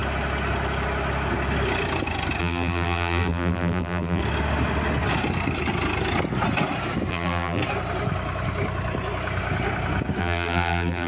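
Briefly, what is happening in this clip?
Swaraj 735 FE tractor's three-cylinder diesel engine running steadily.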